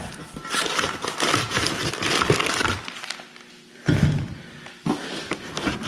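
A cardboard parts box being opened by hand, with packing material crinkling and rustling and a dull thump a little after three and a half seconds in.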